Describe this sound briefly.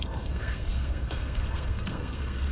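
Water running and dripping off a whitebait scoop net's mesh as it is lifted out of the river, with scattered sharp drips and clicks over a steady low rumble.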